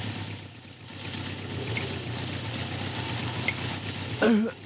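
A fallen motorcycle's engine running steadily at idle, with a short cry from a man near the end.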